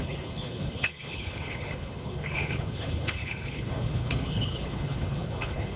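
A steel spatula scrapes and clanks on a large flat iron tawa while it stirs and chops kebabs into a hot, sizzling masala. About five sharp, ringing strikes come roughly a second apart, over a steady low rumble.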